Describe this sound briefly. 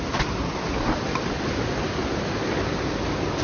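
Creek water rushing steadily over rocks and small rapids.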